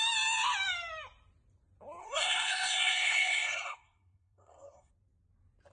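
French bulldog howling in two long, drawn-out calls, each rising in pitch and then falling away.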